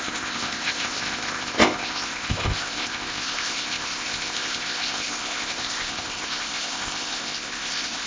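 Battered chicken breasts deep-frying in hot oil, a steady bubbling sizzle. A short sharp click about one and a half seconds in and a soft low knock about a second later.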